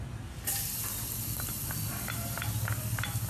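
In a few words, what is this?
frying garlic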